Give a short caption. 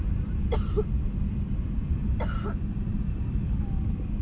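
Steady low cabin rumble of an Airbus A380 taxiing with its engines at idle.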